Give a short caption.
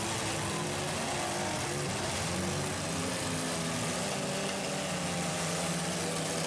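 Several compact demolition-derby cars' engines revving together, loud and continuous, their pitches rising and falling as the cars accelerate and ram one another.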